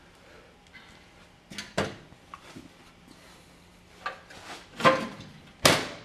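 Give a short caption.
Sharp knocks and clanks of a steel inner fender panel being worked loose from the car body, several single hits with a short ring.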